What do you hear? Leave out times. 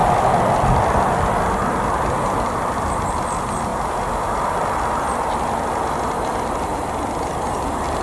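Road traffic noise.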